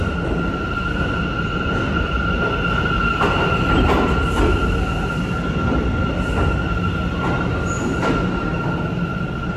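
R179 subway train pulling out of the station and receding down the tunnel: a steady rumble with a few wheel clacks over rail joints, loudest in the middle, under a constant high-pitched squeal from the wheels on the rails. It eases slightly as the train moves away.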